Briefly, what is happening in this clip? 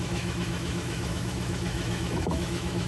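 A vehicle engine idling steadily.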